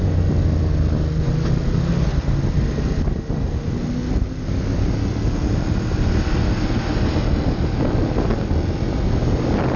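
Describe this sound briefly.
Ducati Monster 1200's L-twin engine running under way.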